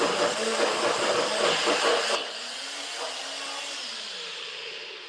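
Small electric food processor running at full speed, blending edamame, miso, lemon and olive oil into a chunky dip. About halfway through it gets noticeably quieter, and it stops just before the end.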